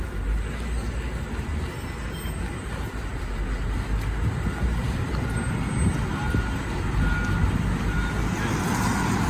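Street traffic noise: a steady low rumble of vehicles that grows a little louder partway through. From about halfway in, a faint short beep repeats at one pitch, roughly once a second.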